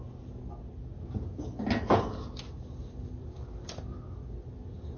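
Handling noises at a propane gas grill: a short clunk and scrape about two seconds in, then a single sharp click about four seconds in, over faint low background noise.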